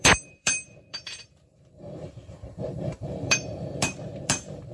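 Hand hammer striking hot steel on an anvil, each blow ringing bright and metallic: drawing out a knife's stick tang on the edge of the anvil. The blows pause for about a second and a half, then resume about two a second over a low steady rushing noise.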